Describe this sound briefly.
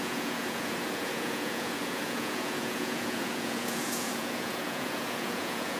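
Steady background hum and rushing noise with a few faint, steady low tones underneath.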